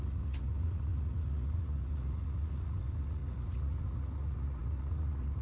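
Boat's outboard motor running steadily at low speed, a constant low hum.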